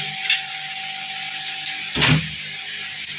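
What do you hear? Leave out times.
Nigella, cumin seeds and dried red chillies sizzling and crackling in hot mustard oil in a kadai, a steady hiss full of small pops.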